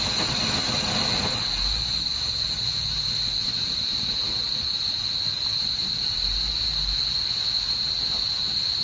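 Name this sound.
firework fountain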